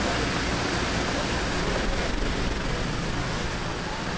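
A steady, loud rushing noise. It grows louder and more uneven for about two seconds in the middle.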